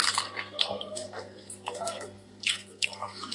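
People eating with their hands at close range: irregular wet chewing and lip smacks, with fingers squishing and mixing rice and curry on plates. A steady low hum runs underneath.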